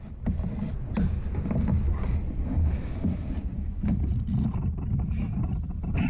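A road cycling shoe's cleat knocking and scraping on a plastic Ergon cleat-fitting board as the shoe is set down and pressed into place: several light knocks over a steady low rumble, with a few sharper clicks near the end.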